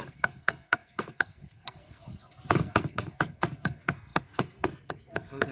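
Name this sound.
cleaver chopping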